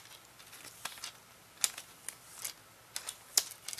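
Scattered light clicks and ticks of small plastic VHS cassette parts being handled, about ten in all, irregularly spaced.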